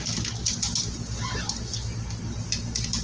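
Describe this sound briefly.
Plastic pens clicking and tapping as they are handled and set down on a wooden tabletop: scattered light clicks.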